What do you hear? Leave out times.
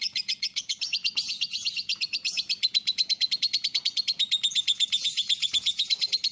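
Lovebird in its long unbroken 'ngekek': a fast, high chatter of rapid ticks that runs on without a pause.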